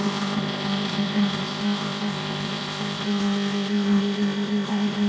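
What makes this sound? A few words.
nitro engine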